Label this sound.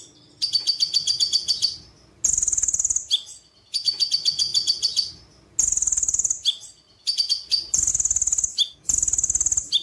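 sunbird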